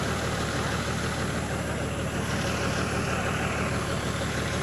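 Tow truck engine idling, a steady low rumble.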